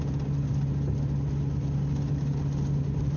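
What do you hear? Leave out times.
A car driving along, heard from inside the cabin: its engine and tyres run steadily with a constant low hum.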